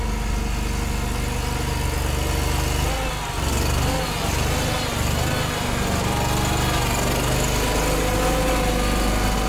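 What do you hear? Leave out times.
Small homemade wheel loader's engine running, its pitch wavering up and down as the machine drives and works the snow.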